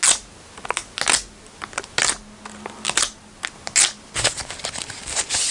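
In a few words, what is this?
dust sticker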